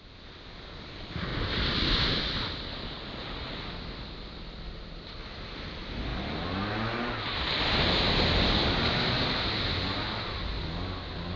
午沙港, Beigan Township - Sound of the waves
Small port, Sound of the waves, At the beach